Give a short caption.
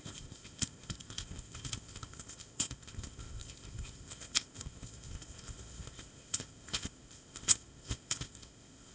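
Irregular clicks, taps and rustling of small plastic and metal model-kit parts being handled and screwed together with a hand screwdriver.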